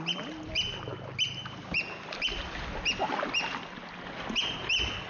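Bird calls: a rapid series of short, high piping notes, about two a second, over faint water and paddling noise.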